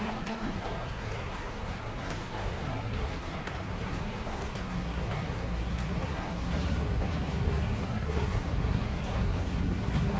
Beitou - rainy day
rainy day, Zoom H6 MS +Rode NT4, Binaural recordings
Beitou District, Taipei City, Taiwan, March 2014